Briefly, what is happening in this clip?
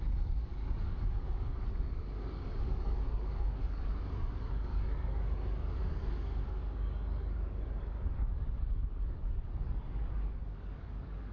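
Steady low rumble of engines and passing traffic, swelling and easing a little, with no sharp sounds.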